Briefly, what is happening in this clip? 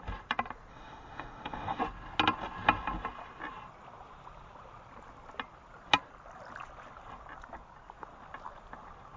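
Lake water sloshing and splashing around people wading chest-deep, with irregular small splashes and knocks.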